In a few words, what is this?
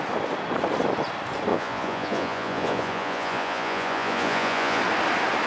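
road traffic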